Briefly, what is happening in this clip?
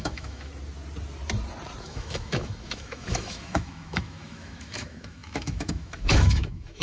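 Toyota Tundra pickup's door opening with a couple of knocks, scattered clicks and knocks as someone climbs into the cab.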